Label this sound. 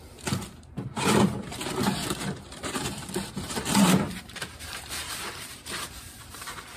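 paper towel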